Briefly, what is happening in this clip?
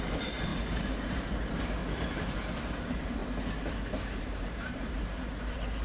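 Railway coaches rolling past close by, wheels clacking over the rail joints.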